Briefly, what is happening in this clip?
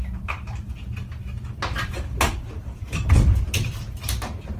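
A dog pawing and scratching at a glass storm door: a run of scattered taps and rattles.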